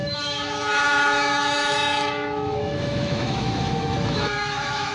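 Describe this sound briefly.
Indonesian diesel locomotive air horns sounding the semboyan 35 signal.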